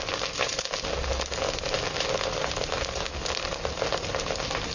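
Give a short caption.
Curry leaves and red chillies frying in hot oil in a stainless steel pressure cooker.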